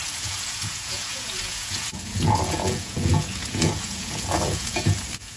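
Diced carrot and onion sizzling in olive oil in a stainless steel pan, stirred with a wooden spoon that scrapes and knocks against the pan. Near the end the stirring stops and only a quieter, even sizzle remains.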